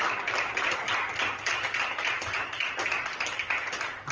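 Congregation applauding, a dense patter of hand claps that slowly dies down and thins out near the end.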